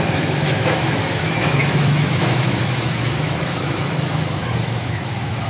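A motor vehicle engine running steadily, a low even rumble.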